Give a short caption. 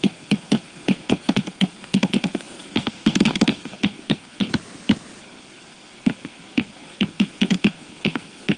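Stylus tip tapping on an iPad's glass screen while writing capital letters by hand: a quick, irregular run of sharp clicks.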